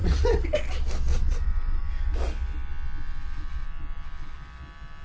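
Electric hair clippers buzzing steadily as they cut hair at the side of a man's head, the buzz dropping in level near the end.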